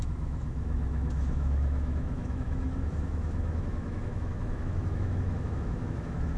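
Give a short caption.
Scania R520's V8 diesel engine running steadily at low speed as heard inside the cab.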